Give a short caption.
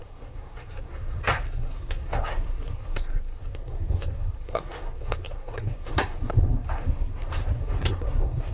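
Close-miked eating sounds of rice and fried pork eaten by hand.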